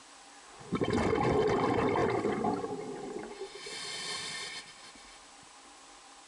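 Water rushing loudly for about two seconds, then dying away into a thinner high hiss that cuts off about four and a half seconds in.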